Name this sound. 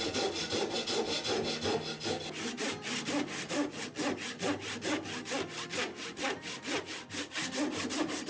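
handsaw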